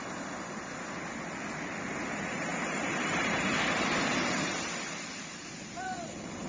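Ocean surf washing up a beach, swelling loudest as a wave breaks about three and a half seconds in and then easing off. A single short pitched call cuts in briefly about five and a half seconds in.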